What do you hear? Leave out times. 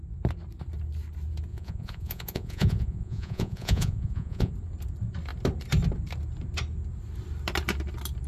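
Scattered metallic clinks and knocks of hand tools against a car's rear suspension parts.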